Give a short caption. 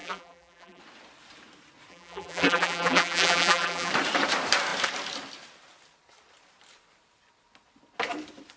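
Bamboo roof battens and dry palm-leaf thatch being pulled down and falling onto a heap of dead palm leaves: rustling, crackling and clattering in several long spells.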